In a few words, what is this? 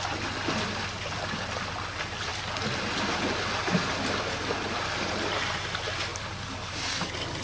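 water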